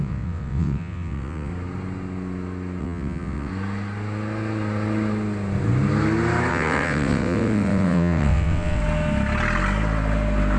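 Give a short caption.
Off-road 4x4's engine revving up and down under load.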